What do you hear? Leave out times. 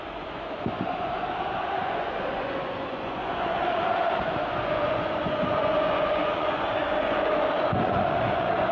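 Large football stadium crowd chanting and singing together, with a few sharp bangs scattered through it.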